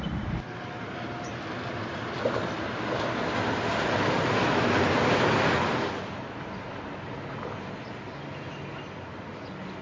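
Palm Jumeirah Monorail train running overhead on its elevated guideway: a rushing noise that builds for a few seconds and cuts off suddenly about two-thirds of the way in, leaving quieter steady outdoor noise.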